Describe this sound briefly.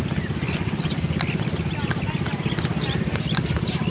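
Steady high-pitched insect drone over a low, rapidly pulsing motor hum.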